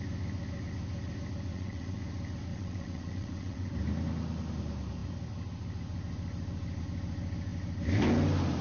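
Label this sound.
truck exhaust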